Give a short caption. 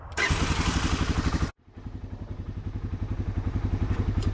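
A motorcycle engine running, its revs rising and falling, in separate clips joined by abrupt cuts.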